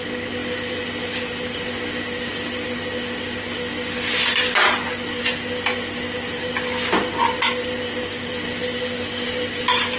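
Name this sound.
frying chicken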